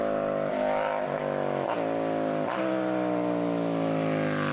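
KTM Duke 790/890 parallel-twin engine running through an Austin Racing RS22 de-cat exhaust as the bike rides along the lane, its pitch drifting slowly down. The note is broken by several sharp cracks about a second apart.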